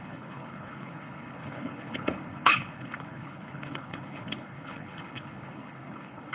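Palette knife clicking and tapping against an inking slab while printing ink is mixed: a few sharp clicks, the loudest about two and a half seconds in, over a steady background hiss.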